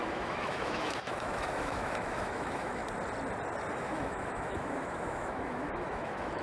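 Steady wind noise on the microphone with lapping sea water.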